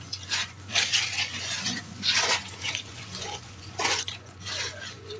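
Thin plastic packaging rustling and crinkling in irregular short crackles as a plastic shipping pouch is opened and a plastic-wrapped item is pulled out of it.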